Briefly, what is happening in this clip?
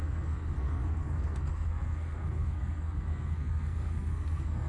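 Inside the cabin of a BMW 318i E30 while driving: the four-cylinder engine and the tyres on the road make a loud, steady low rumble.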